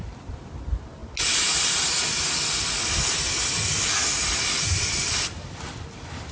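Aerosol carburettor cleaner sprayed in one steady hiss of about four seconds, starting sharply about a second in and cutting off suddenly. It is rinsing oil drips off a newly fitted oil filter.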